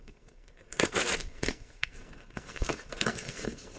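Packing tape on a small cardboard box being slit with a knife and torn, then the box flaps pulled open, with cardboard scraping and foam packing peanuts rustling. It starts about a second in.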